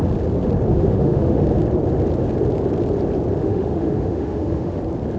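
Wind buffeting the microphone in a snowy whiteout: a steady low rumble with no distinct events.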